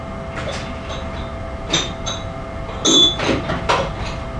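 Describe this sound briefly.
Intermittent sharp metallic clinks and knocks of tools being handled at a milling machine, about five in all.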